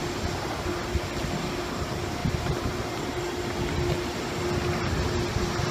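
Steady rumble and hiss of a moving vehicle heard from inside, with a faint unchanging hum.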